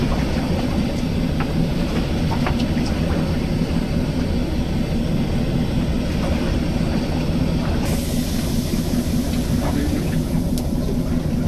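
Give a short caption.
Steady low drone of a fishing boat's engine running.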